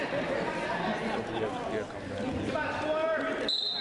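Indistinct voices in a large gym, then near the end a short, steady, high-pitched blast of a referee's whistle.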